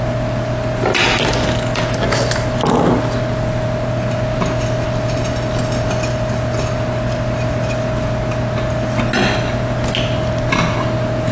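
Hand tools and small metal parts clinking and knocking against the workbench as they are picked up and set down: a couple of sharp clinks about a half and two and a half seconds in, then several lighter ones near the end, over a steady low hum.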